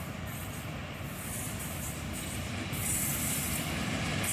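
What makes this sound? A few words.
train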